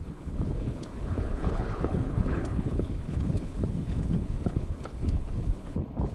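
Wind buffeting the microphone of a bicycle-ridden camera, a gusting low rumble mixed with the tyres running over brick paving. It drops away near the end.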